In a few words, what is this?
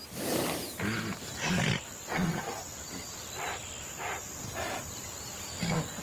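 horse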